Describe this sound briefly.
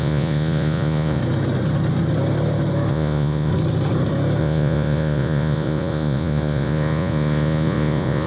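Vespa scooter engine running while riding, over a steady rushing noise.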